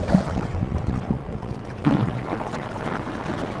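Water swishing and lapping along the hull of a rowing scull under way, with small knocks from the oars and wind on the microphone.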